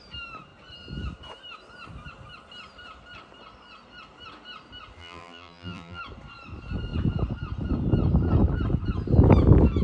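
A bird calling over and over in short hooked notes, about three a second. A loud low rumbling noise builds from about six seconds in and is strongest near the end.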